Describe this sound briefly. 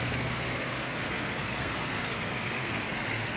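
Heavy hail and rain pelting down on a street and parked cars, a dense steady clatter and hiss.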